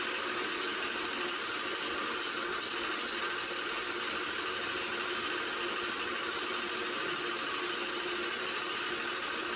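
Film projector running, a steady mechanical whir that does not change.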